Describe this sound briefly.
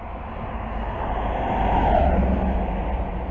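A road vehicle passing close by.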